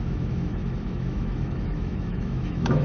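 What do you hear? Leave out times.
Motorcycle engine idling with a low rumble.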